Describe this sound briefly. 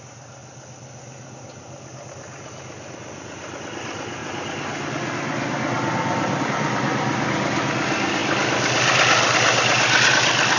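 Pair of diesel locomotives, led by an 830-class Alco, running light engine with a throbbing diesel note.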